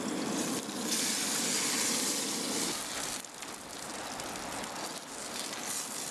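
Floured snapper fillet sizzling in hot oil and butter in a frying pan as it is turned over with tongs and a spatula. The sizzle swells and brightens for about two seconds from about half a second in, then settles to a lower, steady sizzle.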